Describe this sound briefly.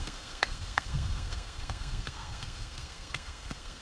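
Snails grilling in their shells on wooden skewers, their juices frothing and popping.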